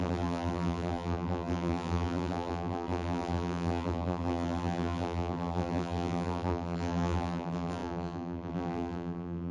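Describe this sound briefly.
Kawasaki R188 subway train pulling out along the track.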